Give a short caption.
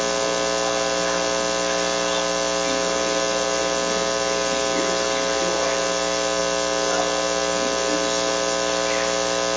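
Steady electrical mains hum and buzz, a stack of many unchanging tones.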